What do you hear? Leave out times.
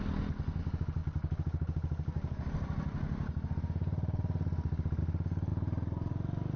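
Royal Enfield Classic 350's single-cylinder engine running at low speed with a steady, even beat as the bike rolls slowly.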